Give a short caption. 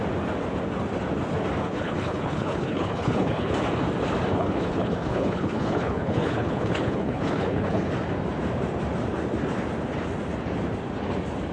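Freight train of open-top hopper cars rolling steadily past: a continuous rumble of steel wheels on rail, with repeated clicks as the wheels cross rail joints.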